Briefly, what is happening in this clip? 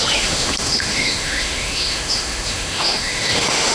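Small birds chirping and trilling in quick, overlapping calls over a low wash of moving river water.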